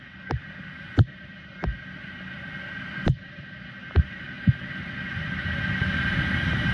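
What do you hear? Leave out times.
Irregular sharp knocks and taps.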